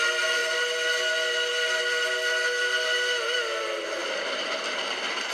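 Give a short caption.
Steam whistle of Shay #2, a geared logging locomotive, blowing a long chord of several tones.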